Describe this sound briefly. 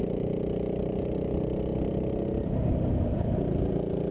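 Rental go-kart engine running at speed, its note climbing slowly and dipping briefly a few times as the throttle is lifted and reopened.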